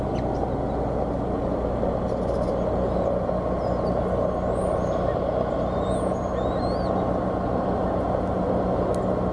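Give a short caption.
Steady low rumbling background noise with a faint hum, from an outdoor nest-camera microphone, with a few faint high chirps scattered through it.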